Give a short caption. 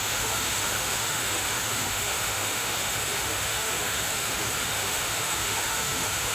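Water pouring from an outlet in a rock wall and splashing into a penguin pool.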